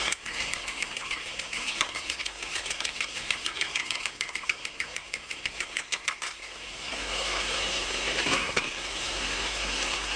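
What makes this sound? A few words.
spoon stirring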